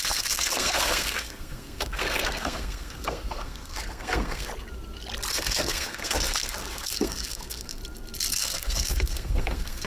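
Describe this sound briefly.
Water splashing and sloshing around a fishing kayak as a hooked smallmouth bass is played to the boat, with irregular knocks and rustles of rod and reel handling and a steady low rumble.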